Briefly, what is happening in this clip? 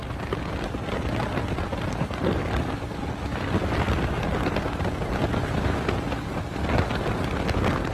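Wind rushing over the microphone with road and engine noise from a vehicle driving along a paved road: a steady, dense rumble and hiss.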